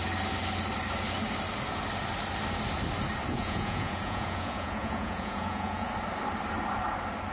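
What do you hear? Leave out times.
Cross Country HST power car's MTU diesel engine running as the train pulls away, fading gradually into the distance, with a steady high-pitched squeal from the wheels on the curved track.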